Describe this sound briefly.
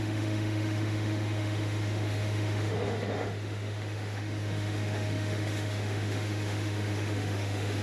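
Hydraulic drive of a Presse Bull Genius scrap-car press running under load as it compacts a car body.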